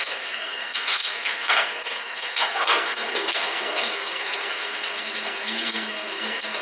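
Hands assembling a wooden frame: short, sharp clicks and scrapes as small fittings are worked into the wooden slats and the canvas is handled. There are several in the first few seconds and fewer after.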